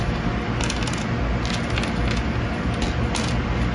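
Thick cardboard game tokens being set down and slid on a wooden tabletop: a scattering of small, irregular clicks and taps.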